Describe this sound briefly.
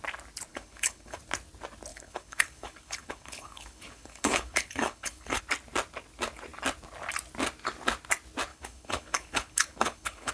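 Close-miked eating sounds.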